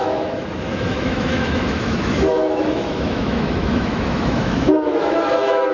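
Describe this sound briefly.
Double-stack container train rolling past: a steady rumble and clatter of the well cars' wheels on the rails.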